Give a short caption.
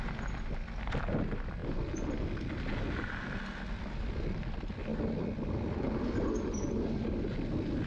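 Wind rushing over the microphone of a camera on a mountain bike riding a gravel trail, mixed with the knobbly tyres rolling on the gravel.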